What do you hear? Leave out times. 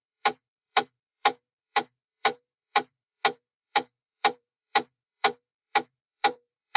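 Wooden mechanical metronome ticking at 120 beats per minute.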